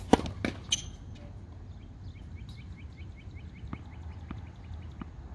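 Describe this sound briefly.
Tennis serves.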